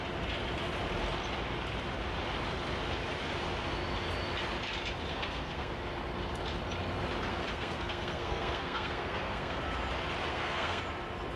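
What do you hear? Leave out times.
A train rolling past, its railcars running by steadily with repeated clicks of wheels on the rails and a steady low hum.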